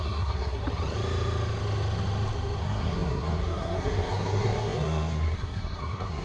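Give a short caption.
Honda ST1300 Pan European's V4 engine running under way, its pitch climbing in several long pulls with brief drops between them as it shifts gears, over a heavy steady low rumble.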